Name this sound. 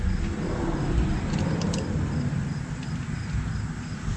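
hose plug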